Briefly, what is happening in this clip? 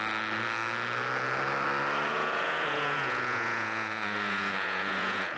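KTM 450 SMR supermoto's single-cylinder four-stroke engine heard onboard, revving up and dropping again over and over as the bike accelerates out of bends and shuts off for the next, with steady wind noise on the microphone.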